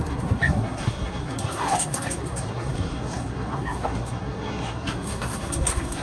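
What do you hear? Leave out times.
Puppy whimpering, with a few short high whines and yips scattered through, over a low rumbling background.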